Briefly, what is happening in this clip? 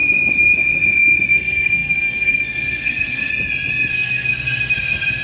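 Metra bi-level commuter train arriving.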